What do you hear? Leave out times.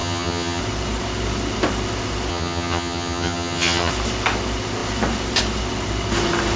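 A steady low hum with scattered small clicks and taps.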